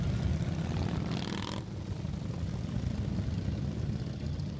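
Harley-Davidson V-twin motorcycles riding past, their engines running with a steady low rumble.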